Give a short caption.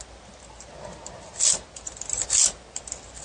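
Metal lock pick scraping in the keyway of a Medeco biaxial 6-pin lock cylinder.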